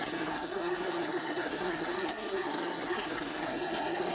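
Silma Alfa 07 Super 8 film projector running, a steady mechanical whir with a hum, while it threads the film automatically. A few light clicks sound over it.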